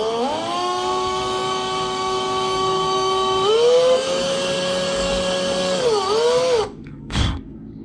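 Electric drill running while drilling a hole through a small board. The motor's whine climbs as it spins up and holds steady, steps up in pitch about three and a half seconds in, dips briefly, then stops about six and a half seconds in. A short burst follows near the end.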